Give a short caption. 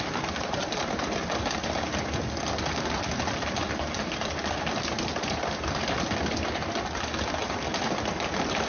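Fishing boat's engine running steadily under a dense, even hiss.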